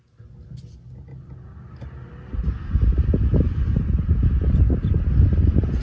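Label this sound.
electric fan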